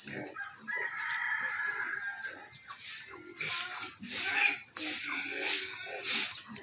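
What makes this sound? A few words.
rooster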